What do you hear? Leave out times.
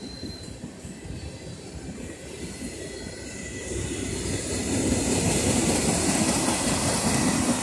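Freight cars of a Norfolk Southern manifest train, mostly tank cars and covered hoppers, rolling past with a steady rumble and rattle of steel wheels on rail.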